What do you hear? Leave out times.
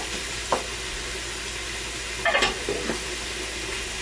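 Ground beef and onion frying in a pan with a steady sizzle, stirred with a wooden spoon that knocks sharply against the pan now and then.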